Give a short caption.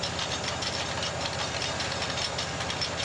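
Engine of a trailer-mounted water well drilling rig running steadily at working speed, a loud, continuous mechanical drone with a fast rattle.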